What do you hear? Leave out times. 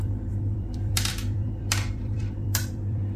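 A steady low hum that pulses evenly.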